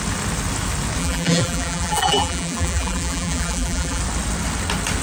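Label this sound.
frying pan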